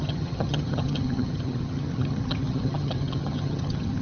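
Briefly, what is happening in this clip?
Opossum crunching and chewing food, a run of irregular crunches and clicks.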